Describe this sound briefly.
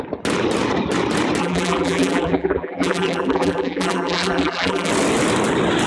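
Fireworks display: a dense, rapid barrage of bangs and crackles run together with no break.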